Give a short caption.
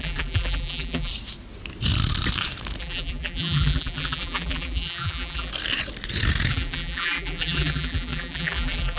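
Knife blade cutting into dry, brittle recycled soap, the bars crackling and crunching as they split and flake.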